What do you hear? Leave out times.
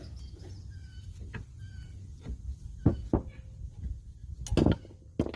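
Metal clinks and knocks of rear drum brake hardware (shoes, return springs and adjuster) being pried off the backing plate.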